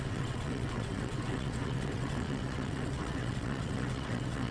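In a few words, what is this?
car engine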